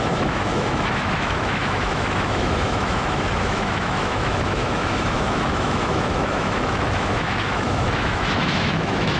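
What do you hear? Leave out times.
Arctic Cat ATV engine running steadily at cruising speed, with its tyres rolling over gravel.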